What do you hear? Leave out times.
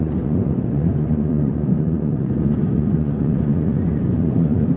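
Airbus A320 cabin noise during the takeoff roll: a loud, steady, deep rumble of the engines at takeoff power and the aircraft rolling down the runway.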